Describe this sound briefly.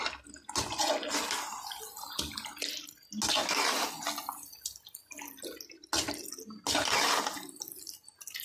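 Wet raw chicken pieces dropping and sliding into a pan of sautéed onion-tomato masala, with irregular wet plops and drips.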